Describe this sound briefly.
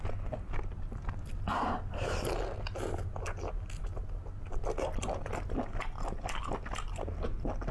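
Close-miked chewing and biting of firm, sauce-dipped sea snail meat: dense, rapid crunchy clicks throughout.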